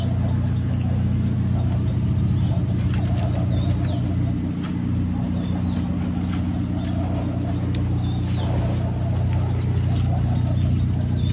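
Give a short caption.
Ford 6610 tractor's three-cylinder diesel engine idling steadily.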